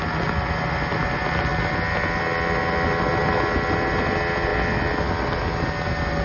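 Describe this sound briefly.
Yamaha 200 HPDI two-stroke V6 outboard running steadily under load with the boat on plane: a continuous drone with several steady tones and a higher whine, over the rush of the wake.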